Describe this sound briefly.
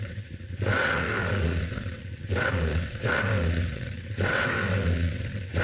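Yamaha MT-07's 689 cc parallel-twin, fully warmed up, blipped repeatedly through an Arrow Works exhaust on racing headers with the DB killer still fitted. Each blip revs up sharply and falls back toward idle, several times in a row. The sound hits hard in the chest.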